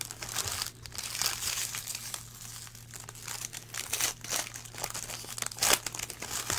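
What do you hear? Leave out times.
Foil trading-card packs crinkling as they are handled and torn open, with irregular crackles and sharp clicks, over a steady low electrical hum.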